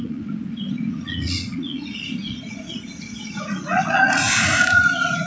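A rooster crows about three and a half seconds in, a single held call of about a second and a half, over faint handling noise from hands threading a plastic cable tie.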